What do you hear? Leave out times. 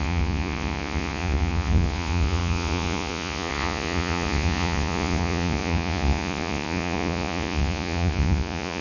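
Rough Black Sea surf breaking and washing up a rocky sand beach in a steady rush of whitewater, with gusts of wind buffeting the microphone.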